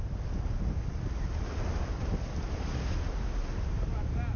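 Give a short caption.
Sea waves breaking and washing over shoreline rocks, heavy wind buffeting the microphone. Surges of surf come several times.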